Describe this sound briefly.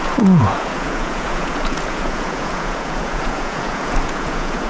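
Fast-flowing creek water rushing steadily, with wind on the microphone.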